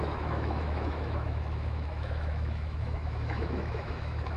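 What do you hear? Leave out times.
Small sea waves washing and splashing against the concrete blocks of a seawall, swelling and easing in surges, over a steady low rumble.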